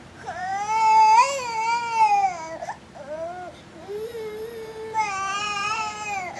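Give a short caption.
Baby crying.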